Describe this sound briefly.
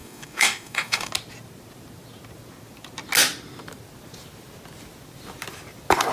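Unboxing handling.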